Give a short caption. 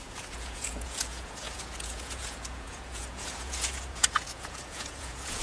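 Cattail leaves rustling and crackling as they are woven over and under by hand.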